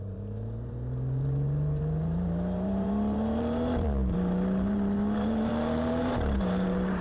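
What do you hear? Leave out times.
BMW 440i's 3-litre turbocharged straight-six, heard at the exhaust, accelerating hard several times.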